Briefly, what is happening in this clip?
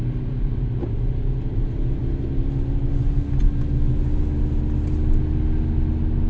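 A car driving along a road: a steady low rumble of road and engine noise.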